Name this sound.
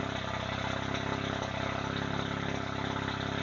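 car engine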